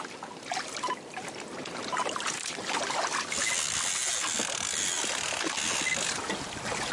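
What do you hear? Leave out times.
Sea water sloshing and splashing against a fishing kayak's hull, with wind on the microphone and scattered knocks.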